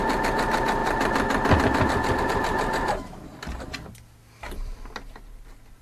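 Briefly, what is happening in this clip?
Domestic electric sewing machine stitching a seam at steady speed, its motor whine under rapid needle strokes.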